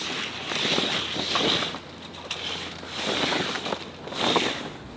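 Sailcloth and canvas rustling as it is pulled and handled, in three or four bursts of about a second each.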